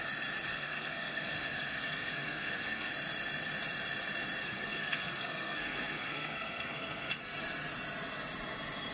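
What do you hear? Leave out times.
Coleman 413C two-burner camp stove with both burners running: a steady rushing hiss of pressurized burning fuel.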